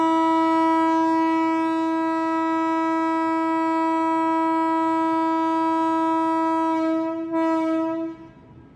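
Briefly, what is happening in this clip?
Steady hum.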